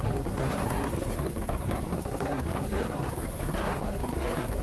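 Loud, steady wind rushing over the microphone together with the running noise of a moving passenger train, recorded from aboard the train.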